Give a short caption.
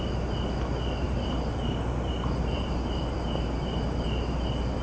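Night insects, crickets, chirping.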